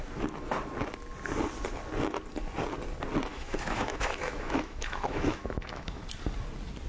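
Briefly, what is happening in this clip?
Shaved ice being bitten and chewed close to the microphone: dense, continuous crunching and crackling, bite after bite.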